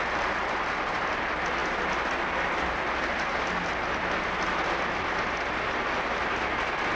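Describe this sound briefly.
Lionel O-gauge model trains running on FasTrack: a steady rolling noise of metal wheels on the track and the locomotives' motors.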